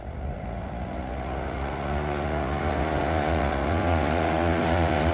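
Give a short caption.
Piper Seminole's twin piston engines and propellers running with a steady drone.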